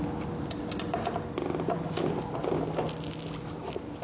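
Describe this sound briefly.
Number one Phillips screwdriver backing out small screws with washers from a Vespa GTS's plastic handlebar cover: scattered light clicks and ticks over a faint steady hum.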